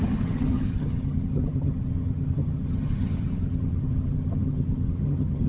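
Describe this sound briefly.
Car running.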